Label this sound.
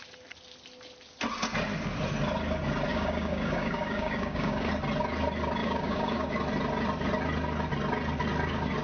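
boat engine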